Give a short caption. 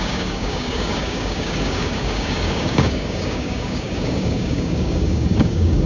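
Automatic tunnel car wash heard from inside the car: a steady rushing of water spray and cloth brushes washing over the car body and windshield, with a couple of short knocks as the brushes strike the car.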